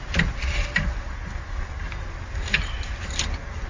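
A few faint metallic clicks and taps as a bolt is lined up by hand and started into the rear brake caliper, over a steady low rumble.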